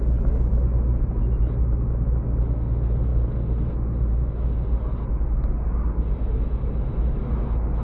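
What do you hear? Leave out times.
Steady engine and tyre-on-road noise inside a moving car's cabin, picked up by a dashboard camera.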